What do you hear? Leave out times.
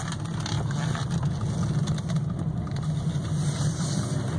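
2015 Chevy Malibu LT's four-cylinder engine running at low revs as the car drives slowly, heard from inside the cabin as a steady low hum with road noise.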